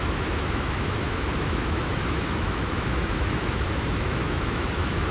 Kiauliupys, Lithuania, wind
Strong wind at sand quarry. Google maps are slightly outdated, so it not show today's sand quarry territory...Because od really strong wind I was forced to hide my micro Ushi mics under the rooths of fallen tree.
Utenos apskritis, Lietuva